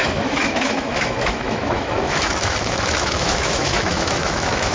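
Passenger train running on the rails, heard from an open coach door: a steady rumble with sharp wheel clacks over rail joints, turning into a denser, louder rushing noise about two seconds in.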